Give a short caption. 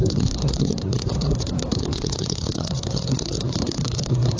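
Continuous irregular rattling and rustling from a moving camera rig, over a steady low hum.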